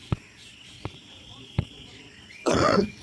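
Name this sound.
cough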